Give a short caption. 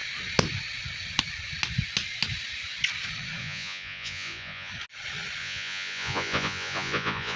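Hammer striking a hand-held punch set on a pickaxe head on the anvil, to punch the eye hole for a handle.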